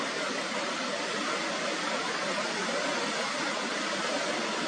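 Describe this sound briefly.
Fast-flowing river rushing steadily over rapids.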